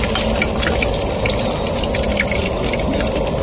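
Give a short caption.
Zucchini fritters frying in oil in a pan: a steady sizzle with a few scattered pops.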